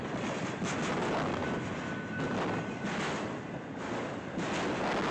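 Freight train cars rolling past at close range, a loud steady noise of wheels running on the rails, mixed with wind buffeting the microphone.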